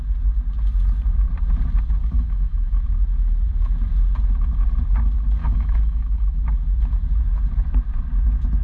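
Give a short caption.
Off-road 4x4 driving slowly over a rough, muddy track: steady engine and drivetrain rumble with occasional knocks as the vehicle jolts over ruts.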